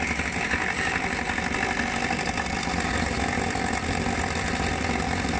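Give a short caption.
Electric drill spinning a Henry Hoover vacuum motor's armature while a file is held against its copper commutator: a steady machine whirr with a filing rasp, scraping burnt carbon off the commutator bars.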